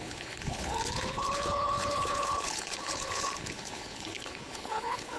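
A long, steady, pitched animal call, held for nearly three seconds, followed about four and a half seconds in by a few short, wavering notes, over faint scattered clicks.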